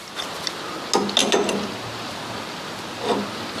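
A few short metallic clicks and knocks about a second in, with another soft knock near the end: tools and steel linkage parts being handled on a tractor's three-point hitch, over faint workshop room noise.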